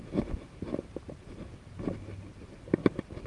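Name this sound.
footsteps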